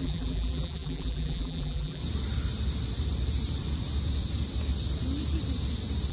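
Steady outdoor ambience: a continuous high-pitched insect chorus over a low, even rumble.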